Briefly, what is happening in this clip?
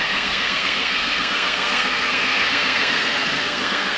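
Diesel locomotive hauling a train at low speed, its engine running steadily with an even hiss over it as the train approaches.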